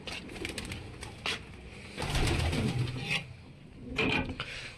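Domestic pigeons cooing, with scattered light clicks and rustles, and a sharp knock about four seconds in.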